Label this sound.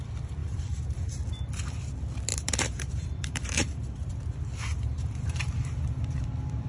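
Velcro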